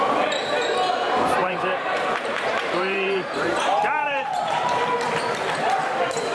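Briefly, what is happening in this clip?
Indoor basketball game: a ball bouncing on a hardwood court amid the voices of players and spectators, echoing in a large gym.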